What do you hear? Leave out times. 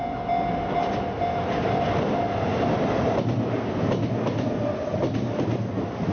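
Japanese level-crossing alarm ringing in an even, repeating kan-kan tone while the crossing lights flash, over the rumble and wheel clatter of Kintetsu commuter trains passing.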